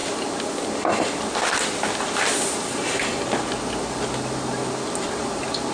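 A glass mason jar of dry rub and its metal lid set down on a wooden countertop: one sharp knock about a second in, then a few lighter clinks and handling sounds over the next couple of seconds.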